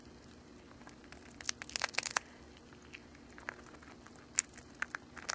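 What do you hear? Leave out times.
A hamster gnawing and crunching a Cheez-It cracker right at the microphone.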